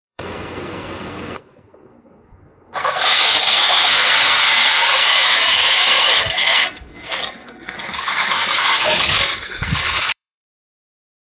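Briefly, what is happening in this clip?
Small DC gear motors of a four-wheeled robot car whirring in stop-and-go runs.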